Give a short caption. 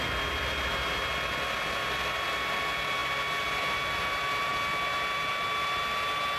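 Westinghouse J34 turbojet running steadily under way, a loud rushing roar with several whine tones that climb slowly in pitch as the engine speeds up.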